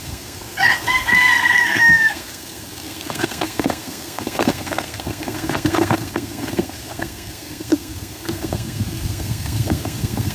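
A rooster crows once, a short crow about half a second in. Then come scattered sharp clicks and knocks of hands folding and pressing the flaps of a corrugated plastic carrying box.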